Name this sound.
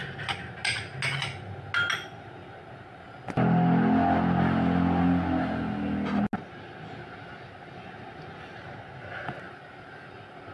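spoon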